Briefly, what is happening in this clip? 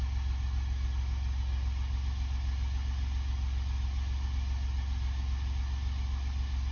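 Chevrolet Astro's 4.3-litre V6 idling steadily with the engine cover off, running on a freshly replaced fuel injector spider.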